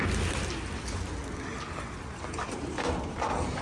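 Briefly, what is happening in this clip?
Domestic pigeons cooing in low repeated notes.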